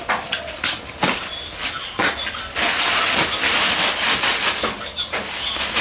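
A live giant gourami flopping on bare concrete: a run of sharp slaps of its body and tail against the ground, coming thickest around the middle.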